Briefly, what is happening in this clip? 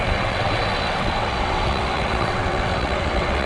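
Jet engines of a Boeing 747-400 freighter running at taxi power: a steady rumble with a faint steady high tone, growing slightly louder as the aircraft comes closer.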